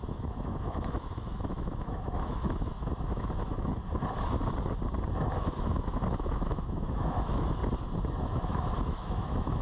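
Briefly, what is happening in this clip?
A fishing boat running on open water, with the engine and water noise and wind buffeting the microphone.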